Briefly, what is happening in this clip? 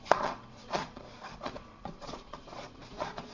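A few light clicks.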